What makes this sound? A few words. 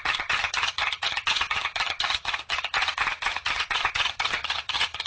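clapping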